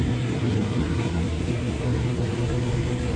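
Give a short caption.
Combine harvester running steadily while harvesting corn, heard from inside the cab: a constant low engine drone under broad machinery noise.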